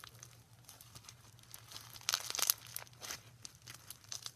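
Pink slime packed with foam beads squeezed and kneaded by hand, giving a crackling crunch of many small pops, loudest in a burst about halfway through.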